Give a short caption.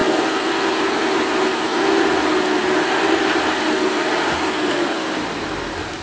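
Dump truck engine running steadily at raised revs while the bed is tipped and the load of soil slides out, with a steady mechanical hum over a rushing noise.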